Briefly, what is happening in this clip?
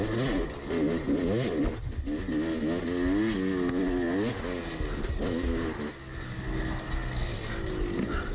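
Yamaha YZ250 two-stroke single-cylinder engine ridden hard, heard from on the bike, its pitch climbing and dropping again and again as the throttle is opened and closed through the trail.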